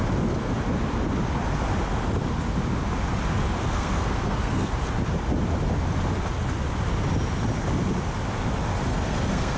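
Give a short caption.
Steady wind rush and rumble on a helmet-mounted camera's microphone while cycling, mixed with road traffic noise.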